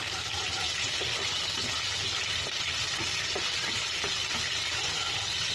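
Chironji seeds and green cardamom pods sizzling in hot ghee in a kadhai, stirred with a wooden spatula that scrapes and ticks against the pan now and then.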